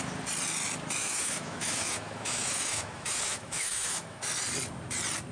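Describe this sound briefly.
Aerosol can of paint remover spraying.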